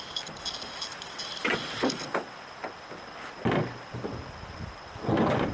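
A canoe being set down at the water's edge off a rocky portage landing: a few knocks of the hull on rock, the loudest about three and a half seconds in, then a longer rough sound near the end as it is shifted into the water.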